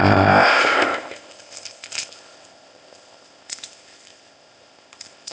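A man's drawn-out hum for about the first half-second, then a few faint, short crinkles from the foil wrapping of a small camera battery being turned over in the hand.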